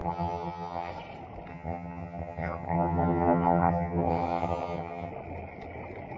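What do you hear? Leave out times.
Underwater breathing sounds of a scuba diver.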